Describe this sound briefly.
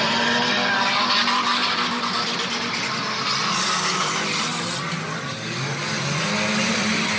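Several stock car engines racing together, their pitch rising and falling as the cars accelerate and lift off round the track.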